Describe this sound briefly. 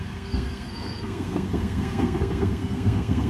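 Refuse truck (Mercedes Econic with a Geesink Norba MF300 body) running with its diesel engine while the rear bin lifters hydraulically raise and tip wheelie bins.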